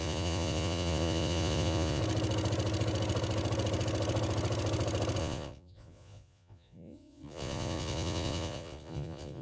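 Singer Quantum Stylist 9960 domestic sewing machine with a walking foot stitching a quilt at a steady speed, the motor humming under the rapid needle strokes. It stops about five and a half seconds in.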